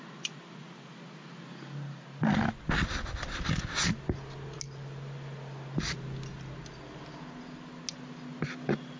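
Climbing gear handled close to the microphone: metal carabiners and the rack clinking, with a loud cluster of knocks and rubbing about two to four seconds in, then a few single sharp clicks.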